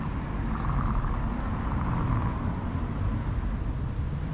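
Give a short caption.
Road traffic: engines running and vehicles passing one after another.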